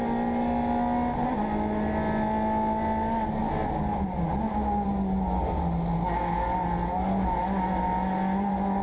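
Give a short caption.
Renaultsport Clio's 2.0-litre four-cylinder engine, heard from inside the cabin, driven hard on track. It revs up through the gears with a sharp pitch drop at each upshift, and the revs fall away several times under braking for corners.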